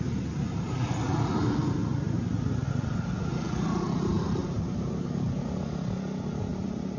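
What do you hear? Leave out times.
A motor engine running steadily as a low rumble.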